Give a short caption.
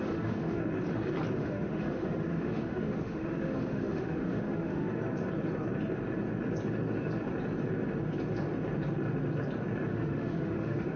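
Sauce simmering in a steel wok over a gas burner: a steady bubbling hiss, with scattered light clicks as a spatula stirs the pan.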